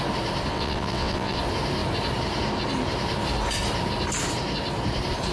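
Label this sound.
background noise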